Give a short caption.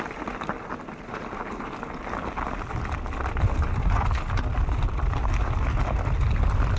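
Wind buffeting the microphone and tyres rolling over dirt and stones while an electric mountain bike is ridden along a trail, with many small clicks and rattles throughout.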